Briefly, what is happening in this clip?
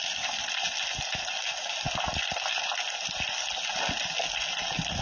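Underwater reef ambience picked up by the camera in its housing: a steady crackle of fine clicks over a hiss.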